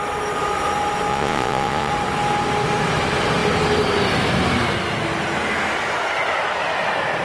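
Freightliner Class 66 diesel-electric locomotive, with its two-stroke EMD V12, running through the station at speed with container flat wagons. A steady whine fades after the first couple of seconds. The sound is loudest as the locomotive passes about four seconds in, then turns to the rolling rumble of the wagons.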